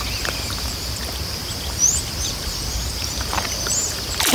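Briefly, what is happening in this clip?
Pond water sloshing and lapping as large tambacu take floating bread at the surface.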